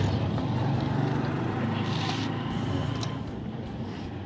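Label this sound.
vehicle engine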